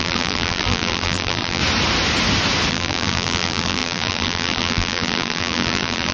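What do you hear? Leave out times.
Heavy rain pouring steadily, a dense even hiss, with a few brief low thumps here and there.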